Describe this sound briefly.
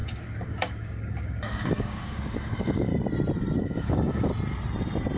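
A vehicle engine idling with a steady low rumble.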